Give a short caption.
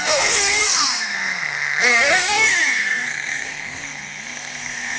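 Small nitro glow-fuel engines of radio-controlled monster trucks revving hard, their pitch climbing and falling again and again with the throttle.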